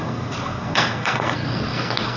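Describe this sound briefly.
Scattered light knocks, clicks and rustles from paper sheets and felt-tip markers being handled on a tabletop, over a faint steady low hum.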